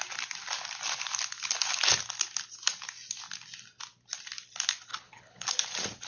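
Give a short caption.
Thin plastic packaging bags crinkling in irregular bursts as they are handled and opened.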